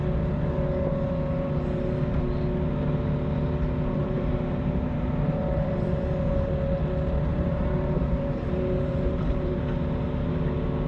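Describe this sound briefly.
Diesel engine of a compact excavator running at a steady, constant speed, its pitch holding without revving up or down, with a few faint clicks.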